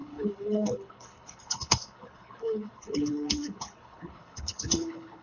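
Typing on a computer keyboard: irregular runs of quick key clicks with short pauses between them.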